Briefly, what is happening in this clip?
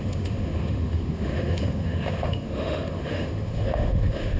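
Rock climber's hardware clinking at the harness.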